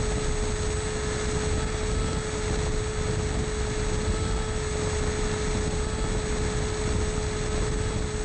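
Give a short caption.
Onboard audio of an FPV model aircraft in flight: its motor and propeller hold one steady, unchanging whine over a loud rush of wind across the camera.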